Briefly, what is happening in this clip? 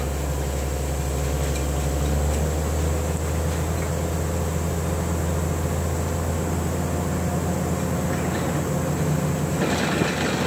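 Truck-mounted borewell drilling rig running steadily during ODEX drilling.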